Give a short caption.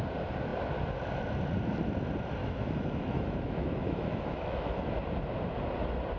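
Jet engine noise from a Boeing 747-400 rolling out just after touchdown.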